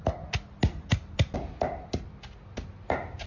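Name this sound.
mortar and pestle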